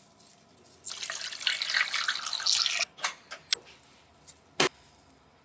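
Liquid pouring into a cooking pot for about two seconds, then a few sharp clicks, the loudest about three and a half seconds in.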